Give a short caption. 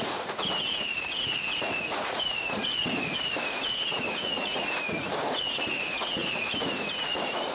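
Aerial fireworks going off overhead: dense cracks and pops under a rapid run of short, falling whistles.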